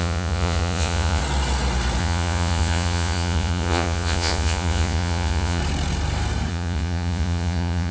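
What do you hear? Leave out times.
Diesel engines of heavy road-building machinery (a bulldozer and trucks) running steadily under work, their pitch stepping up and down now and then.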